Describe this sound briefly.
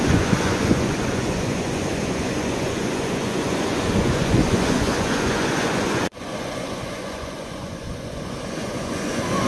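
Sea surf breaking and washing up the shore, with wind rumbling on the microphone. The sound breaks off abruptly a few times where the recording is cut.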